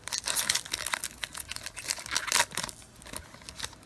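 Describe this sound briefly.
Foil wrapper of a Pokémon TCG booster pack crinkling and tearing as it is ripped open and handled by hand.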